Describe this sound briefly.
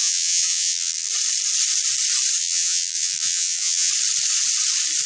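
Hot ghee with cumin seeds and whole spices sizzling steadily in a non-stick frying pan as boiled basmati rice is turned through it with a wooden spatula, with a few faint taps of the spatula.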